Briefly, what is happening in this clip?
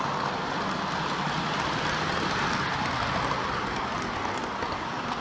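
Lionel model train of an NW-2 switcher, freight cars and caboose rolling steadily along its track, heard from on board: a continuous rattling rumble of wheels on rails, with a few sharp clicks.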